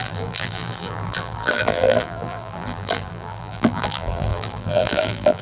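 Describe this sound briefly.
Metal serving tray and cast-iron cauldron clinking and knocking as roasted goose pieces are moved from the tray into the pot. The sharp clinks come thick and irregular for most of the time.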